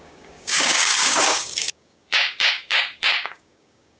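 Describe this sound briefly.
Plastic bag crinkling and rustling in bursts as bagged pears are pushed into a freezer compartment.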